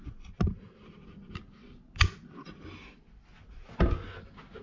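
Knocks and clicks of a door being handled and pushed open, with three louder sharp knocks spaced about one and a half to two seconds apart and lighter clicks between them.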